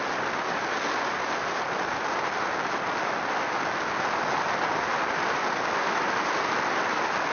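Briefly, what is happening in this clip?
Steady rush of wind and road noise on a helmet-mounted camera, from a motorcycle riding at road speed, with the engine buried under the wind.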